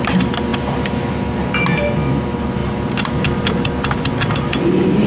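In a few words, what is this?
clicks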